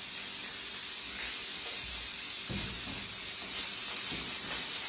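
Octopus tentacle roasting in oil in a nonstick pan, a faint steady sizzle.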